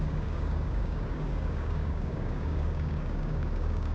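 Docked passenger ferry's engines running: a steady low hum under a broad, even rush of noise.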